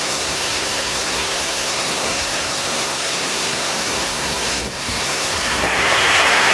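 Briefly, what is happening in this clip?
Steady rushing of a waterfall.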